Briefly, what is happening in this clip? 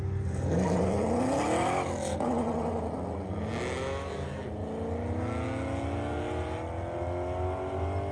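Drag car engines at full throttle: first revving hard up and down on the line.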